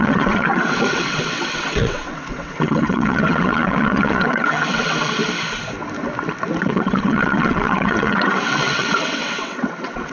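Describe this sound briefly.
Scuba diver breathing through a regulator underwater: a short hiss on each inhale.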